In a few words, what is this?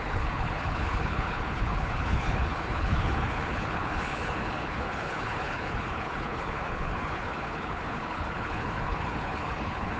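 locomotive horn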